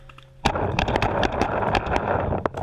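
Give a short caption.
Rapid paintball marker fire.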